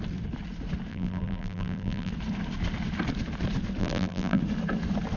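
Surly Krampus mountain bike rolling over a rocky, leaf-covered trail: wide knobby plus-size tyres crunching over loose stones and dry leaves, with frequent small clicks and knocks over a steady low rumble.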